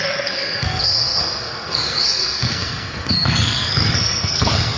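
Basketball game play in a gym: the ball bouncing on the hardwood and players' sneakers squeaking in short, high-pitched chirps, echoing in the hall.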